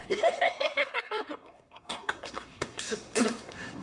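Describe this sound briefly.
People laughing and giggling, mixed with wordless vocal exclamations.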